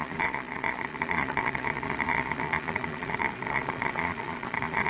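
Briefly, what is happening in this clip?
Mercury 115 hp four-stroke outboard running at speed, pushing a 19 ft boat, over the steady rush of the wake.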